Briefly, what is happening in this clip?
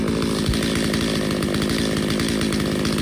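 Chainsaw running steadily, noodling a large flat sycamore round (ripping along the grain) into firewood slabs.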